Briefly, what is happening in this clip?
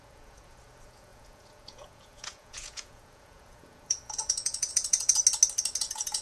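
Metal tweezers clinking and rattling against a glass jar as they are swished about to clean off paint.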